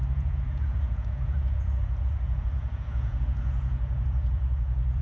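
A steady low rumble, mechanical in character, with a few faint, high bird chirps now and then.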